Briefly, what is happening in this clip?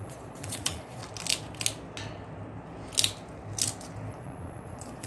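Indian ringneck parakeet biting and crunching a peanut with its beak: irregular sharp cracking clicks, a dozen or so, over a low steady hum.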